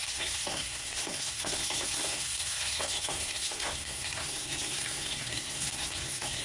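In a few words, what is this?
frying bacon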